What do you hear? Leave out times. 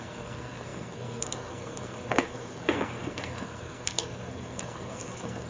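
Pot of broth boiling on a gas stove: faint steady bubbling and burner noise.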